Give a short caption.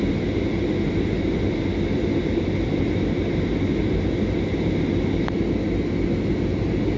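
Steady cabin drone of a coach bus cruising on the highway: engine and road rumble with a constant low hum and a steady high whine above it.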